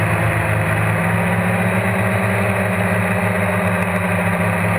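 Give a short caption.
GAUI quadcopter's electric motors and propellers, heard from the camera mounted on the craft: a loud, steady drone whose pitch drifts slightly as it flies.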